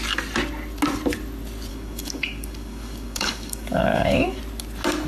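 Kitchen tongs clicking and tapping against the Instant Pot's inner pot while drumsticks are shifted in the sauce: a string of short, sharp clicks at irregular intervals, with a brief soft patch about three and a half seconds in.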